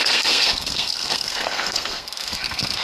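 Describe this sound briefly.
Mountain bike riding fast down a rough dirt forest trail: tyres crunching over dirt and stones, and the bike rattling with many small knocks as it bounces over the ground.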